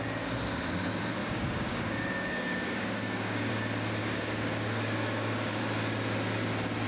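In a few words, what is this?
diesel train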